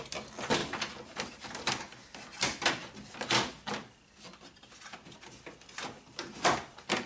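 Hard plastic radiator cover being worked loose from a Honda Civic's front end, scraping and catching against the car's body and trim. An irregular string of plastic clicks and knocks, with louder clunks about midway and near the end.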